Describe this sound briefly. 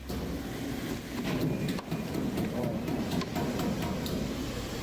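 Electric stirring mixer's paddle turning slowly through ground beef frying in a large aluminium pot, its motor humming steadily. A spoon scrapes and knocks against the pot at irregular moments as the meat lumps are broken up.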